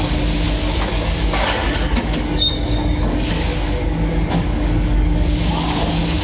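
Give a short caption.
Hydraulic silicone-rubber molding press running, with a steady low hum and rumble and swells of hissing.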